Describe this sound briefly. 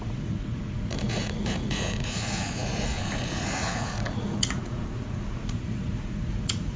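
Handwheel of a handheld CNC manual pulse generator (MPG) pendant clicking through its detents: single clicks here and there, and two stretches of faster turning where the clicks run together into a rasp, over a faint steady low hum.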